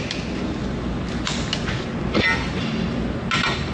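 About half a dozen separate sharp metallic clicks and clinks, the loudest about two and a half seconds in: pliers gripping and working a stubborn screw in a small aluminium part.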